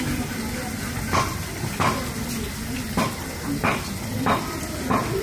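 Fingers mixing rice and curry against steel plates, eating by hand: a soft scraping with about six short, sharp clicks and taps of hands and food on the metal, at uneven intervals.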